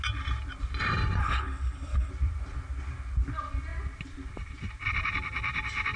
Around Alexanderplatz. China Imbiss - Because i was hungry..
Because i was hungry..
Berlin.., 5 February 2010, 00:14